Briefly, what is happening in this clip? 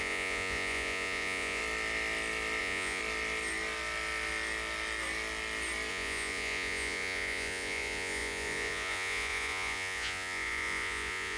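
Electric dog grooming clippers running steadily as they shave a dog's coat, a constant buzzing hum.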